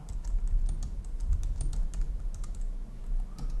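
Typing on a computer keyboard: a run of irregular keystrokes as a short terminal command is entered.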